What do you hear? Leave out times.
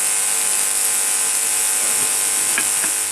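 Steady electrical hiss with a buzzing hum on the podium microphone's line.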